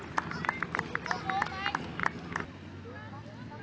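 Distant voices calling out across a junior soccer field, with scattered sharp knocks through the first half. From a little before three seconds in it goes quieter, leaving a low steady hum.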